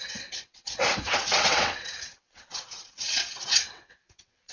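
Bolonka Zwetna puppies scrabbling and moving about on a hard floor: scratchy, rustling noise with small clicks, coming in three bursts and then a few faint ticks.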